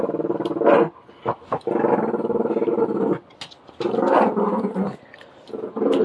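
A Presa Canario puppy and a Boston Terrier growling at each other in play-fighting, in about four long bouts with short breaks, and a few sharp clicks in the gaps.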